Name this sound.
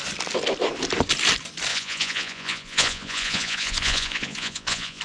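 aluminium foil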